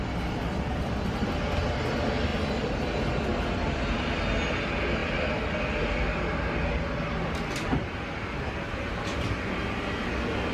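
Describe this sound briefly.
Steady loud rumble of aircraft and airport ground machinery, with a high whine, heard inside an enclosed jet bridge during boarding, with faint passenger voices.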